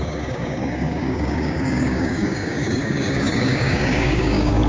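A motor vehicle's engine running and growing steadily louder as it approaches, with a deep rumble coming in strongly near the end.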